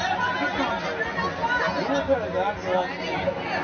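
Overlapping chatter of several people talking at once, with no single voice clearly in front.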